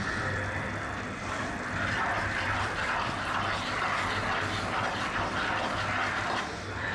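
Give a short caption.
Sugar syrup boiling hard in a nonstick frying pan, a dense bubbling crackle: the sugar has fully melted and the syrup is cooking toward caramel.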